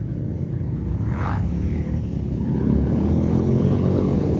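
ATV and side-by-side engines running under load, their revs climbing in pitch from about three and a half seconds in.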